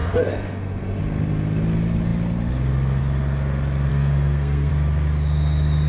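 An engine running steadily with a low hum, its tone shifting slightly a little under halfway through, after a short sharp sound at the very start.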